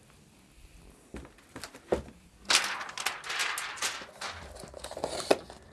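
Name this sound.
plastic bag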